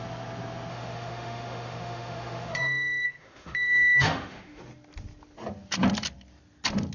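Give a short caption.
Microwave oven.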